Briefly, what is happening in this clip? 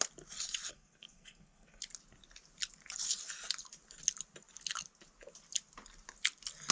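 A person eating rice with a steel spoon from a steel plate: the spoon clinks and scrapes on the plate, with chewing between.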